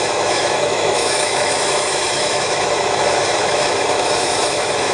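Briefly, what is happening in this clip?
Homemade belt-driven mini wood lathe running with a steady hum while a small hand tool scrapes the spinning wooden workpiece.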